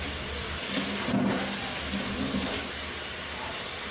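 Steady hissing noise, with one short, louder sound about one and a half seconds in.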